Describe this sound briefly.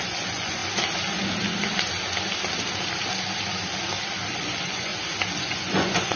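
Chopped onions, green chillies and curry leaves frying in oil in an aluminium pot: a steady sizzle while they are stirred and marinated fish fillets are laid in on top. A few sharp clicks stand out now and then.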